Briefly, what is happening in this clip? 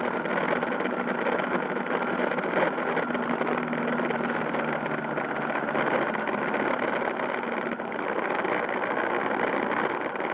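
Yamaha Fazer YS250 motorcycle's single-cylinder engine running under way, mixed with wind and road noise on a handlebar-mounted camera.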